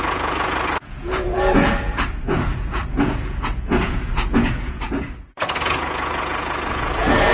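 Steam-train chugging in a steady rhythm of about two chuffs a second, with a steam whistle near the end. It is preceded by a steady hum that cuts off about half a second in.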